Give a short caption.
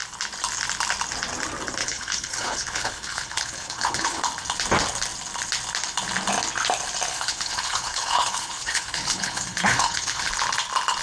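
A metal fork whisking eggs in a glass bowl: fast, continuous clinking of fork against glass.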